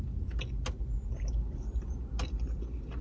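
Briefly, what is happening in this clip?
A person chewing a mouthful of fried chicken liver, with scattered soft mouth clicks, over a steady low hum.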